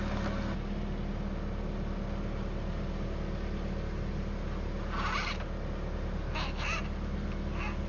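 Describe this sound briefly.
Engine of a rented lifting machine running steadily.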